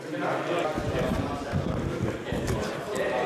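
Indistinct voices in the background, with a run of irregular low thuds from about half a second in until near the end and one sharper knock in the middle.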